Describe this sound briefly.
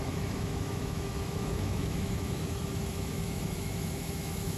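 A 3-in-1 shredder-type plastic film recycling and pelletizing machine running steadily, with a loud, even machine drone and a constant hum through it.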